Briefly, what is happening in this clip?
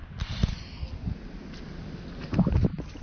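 Wind buffeting a GoPro's microphone in a storm, a loud uneven rumble that rises and falls in gusts, with scattered short knocks and splashes of steps through shallow floodwater.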